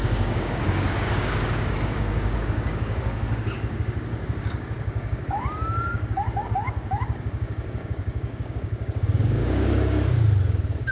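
Motorcycle engine idling with a steady low pulse, swelling louder about nine and a half seconds in. A few short rising chirps sound over it near the middle and once near the end.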